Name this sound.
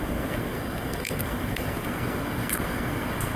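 walking robot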